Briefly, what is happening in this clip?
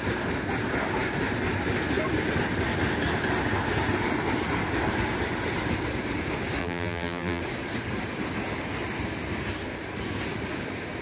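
Open-top gondola wagons of a heavy freight train rolling past on the rails: a steady rumble and clatter of wheels.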